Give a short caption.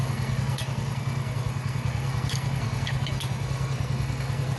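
An engine idles steadily, with sharp metallic clinks now and then as a pipe wrench knocks against a steel soil-sampling tube.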